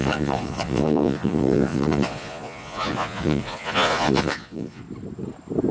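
A small rubber balloon popping once with a single sharp bang a little under four and a half seconds in, the loudest sound here. Rustling and breath noises come before it.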